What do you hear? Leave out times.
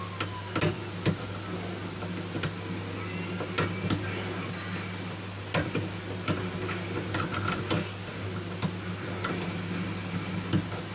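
Metal lock pick clicking and scraping against the pins of a double-sided brass Securit cylinder lock with standard pins, worked under a tension wrench.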